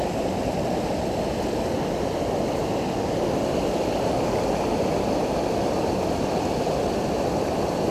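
Steady rush of a river running over rocky rapids: an even, full water noise that stays level throughout.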